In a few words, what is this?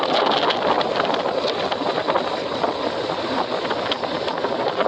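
motorcycle engine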